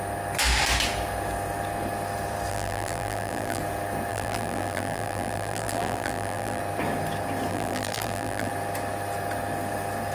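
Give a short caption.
CNC spring-forming machine running with a steady hum.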